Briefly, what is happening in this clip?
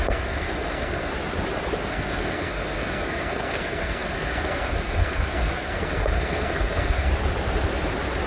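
Steady rush of running spring water, with a scattering of sharp knocks of stone on stone as rocks are stacked into a dry stone wall.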